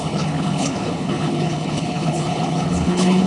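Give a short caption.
Workbench handling of a cordless drill.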